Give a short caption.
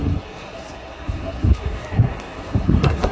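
Irregular low bumps of a hand-held phone being carried on foot.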